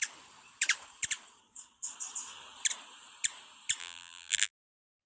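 Hummingbird calls: a string of sharp, high, very short chips at irregular intervals over a steady hiss, stopping about four and a half seconds in.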